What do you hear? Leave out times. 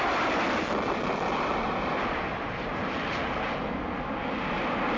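Lockheed Martin F-22 Raptor's twin Pratt & Whitney F119 turbofan engines, loud and continuous as the jet flies an airshow demo pass.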